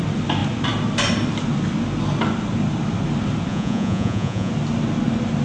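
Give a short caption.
Steady low roar of a glassblowing furnace's gas burner.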